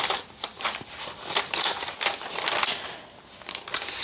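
Paper pages of a thick notebook being turned and handled: a handful of short, papery swishes and rustles at an uneven pace.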